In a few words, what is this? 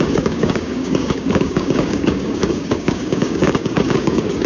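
fireworks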